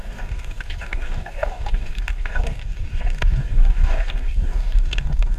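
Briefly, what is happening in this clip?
Water noise heard by a camera underwater: sloshing and bubbling over a steady low rumble, with scattered small clicks.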